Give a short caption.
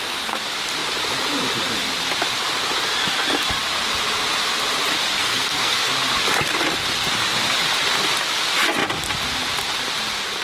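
Steady rain falling on wet concrete and wire fencing, a continuous hiss with a few short high chirps over it.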